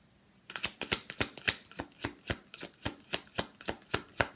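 Deck of divination cards being shuffled by hand: a quick, even run of card slaps and flicks, about three to four a second, starting about half a second in.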